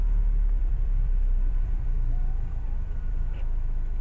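Steady low rumble of a UV Express van's engine and road noise, heard from inside the cabin while it drives along.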